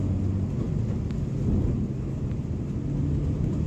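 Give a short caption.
Steady engine drone and tyre noise of a moving vehicle on a wet road, heard from inside the vehicle, with a couple of faint clicks.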